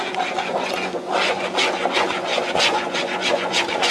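A utensil stirring and scraping melted peanut butter and frosting around a bowl, in quick repeated strokes of about four a second that start about a second in.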